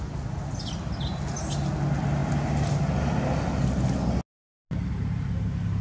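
Steady low rumble of a running motor vehicle, with a few short high chirps about half a second in. The sound drops out completely for about half a second past the middle.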